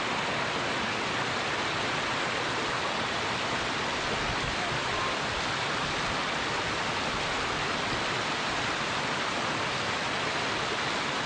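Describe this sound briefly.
Loud, steady rush of stream water pouring over rocks, with no let-up.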